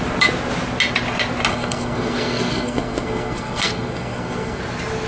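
Light metallic clicks and taps of a piston ring and hand tools being handled while the ring's end gap is fitted and filed, with a short rasp about two seconds in. A steady low hum runs underneath.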